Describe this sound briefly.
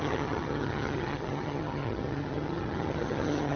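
Pure Stock dirt-track race cars' engines running at speed around the oval, a loud, steady mix of several engine notes that swells as cars pass, heard from the grandstand.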